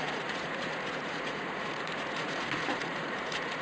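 Two light, sharp clicks close together, about two-thirds of the way through, over a steady faint hiss: fingernails working a small wire connector plug loose from a toy quadcopter's circuit board.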